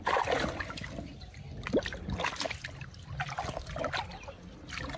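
Muddy pond water sloshing and trickling around hands working fish out of a cast net, with small irregular splashes.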